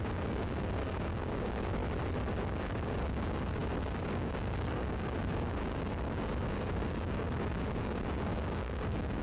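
Steady drone of a Zenith CH701 light aircraft's engine and propeller in cruise flight, heard from inside the cockpit, with wind noise over it.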